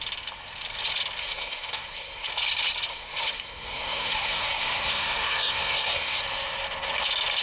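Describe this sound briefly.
Vehicle driving down a rough dirt trail: a steady hiss with frequent irregular rattles and knocks.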